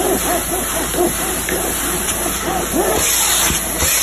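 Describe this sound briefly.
Upholstery extraction cleaner's hand tool worked over fabric cushions.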